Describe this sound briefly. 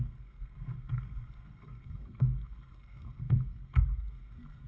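Wind rumbling in gusts on the microphone of a J/24 sailboat under sail, with the hull moving through choppy water and sharp knocks now and then.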